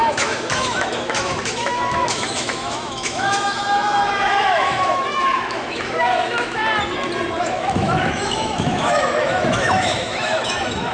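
Live basketball game sound: a ball dribbled on a hardwood court, sneakers squeaking on the floor, and players' voices calling out.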